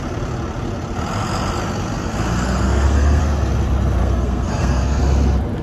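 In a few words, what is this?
dump truck engine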